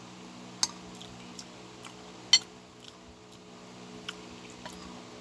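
Metal spoon and fork clinking and scraping against a ceramic bowl as food is scooped: two sharp clinks, a little under a second in and a louder one about two and a half seconds in, with lighter ticks between. A steady low hum runs underneath.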